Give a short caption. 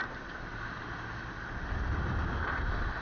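Water washing faintly and steadily along a sailboat's steel hull as it sails through a calm sea.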